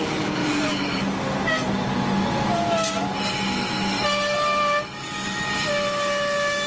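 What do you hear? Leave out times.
Comeng electric suburban train moving slowly at the platform.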